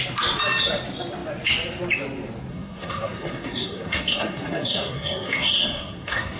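Épée fencers' footwork on a raised stage floor: a string of sharp steps and stamps with short shoe squeaks, in a hall.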